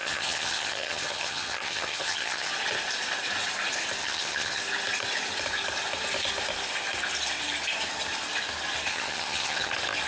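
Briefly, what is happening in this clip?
Water in a koi pond splashing and trickling, with many small crackles.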